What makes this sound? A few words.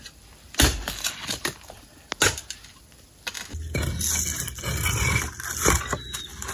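mattock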